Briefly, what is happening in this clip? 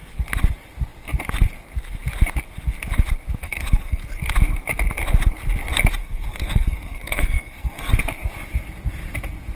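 Skateboard wheels rolling over asphalt and concrete: a rough, steady rumble broken by frequent clicks and knocks.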